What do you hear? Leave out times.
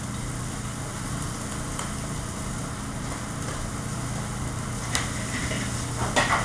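Food sizzling on a flat-top griddle over the steady hum of a kitchen exhaust hood.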